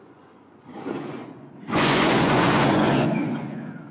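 A sudden, very loud boom about two seconds in that holds for over a second before dying away.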